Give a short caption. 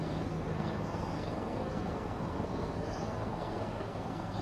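Low-flying helicopter overhead: a steady rotor and engine drone with low hum tones and a thin steady high whine, and short high chirps over it.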